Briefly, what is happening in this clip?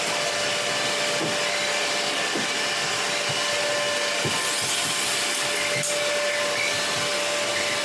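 Several robot vacuums running together on a wooden floor: a steady whir of their fans and brushes with a steady whine above it. There are occasional sharp knocks and brief bursts of higher hiss.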